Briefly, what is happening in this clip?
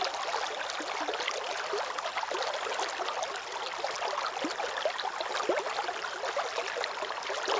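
Running water of a small rocky stream.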